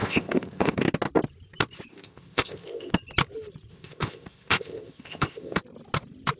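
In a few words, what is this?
woodworking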